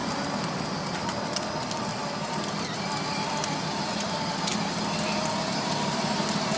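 Hard plastic wheels of a child's battery-powered ride-on toy motorcycle rolling over a concrete sidewalk: a steady gritty crackle with scattered small ticks.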